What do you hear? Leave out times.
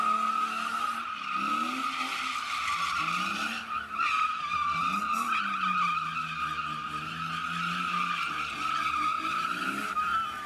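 BMW E36 drifting on concrete: a steady, high tyre squeal over the engine revving up and falling back again and again as the throttle is worked.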